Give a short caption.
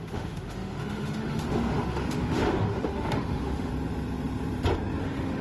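Mack LR garbage truck's diesel engine idling.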